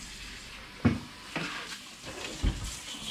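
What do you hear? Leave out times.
A metal baking pan being handled and slid into an electric oven, with the oven door opened and shut: about half a dozen sharp clanks and knocks spread out, with a steady hiss between them.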